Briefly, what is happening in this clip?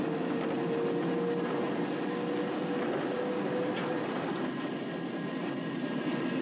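Steel wheels of a tram running along rails: a steady rumble with frequent clicks over the rail joints.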